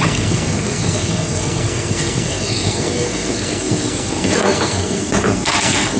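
Steady hiss of lit gas stove burners, with a light metal click at the start and a few short scrapes and clatters of cookware on the stove a little past the middle.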